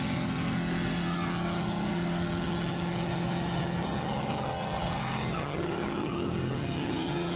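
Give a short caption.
Small dirt bike's engine running and revving, its pitch rising and falling as it rides along and away.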